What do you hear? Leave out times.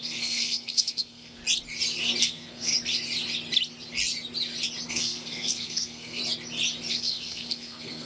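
A flock of Fischer's lovebirds chirping non-stop in rapid, high-pitched calls.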